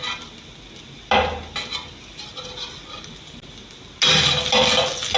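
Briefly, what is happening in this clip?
Metal spoon scraping and clinking against a stainless steel frying pan and a pot as fried carrot pieces are scooped from one to the other, in irregular clusters of knocks. Hot oil sizzles faintly in the pan between them.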